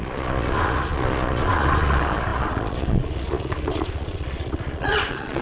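Small motor scooter engine running steadily as the scooter rides along at low speed.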